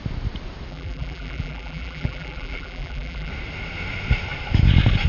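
Toyota Tacoma pickup's engine heard faintly as a low rumble while it crawls over boulders, mixed with wind buffeting the microphone; the rumble swells louder for about a second near the end.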